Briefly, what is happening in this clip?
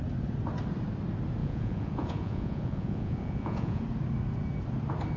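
Steady rumble of street traffic, mostly small motorbikes passing through a junction.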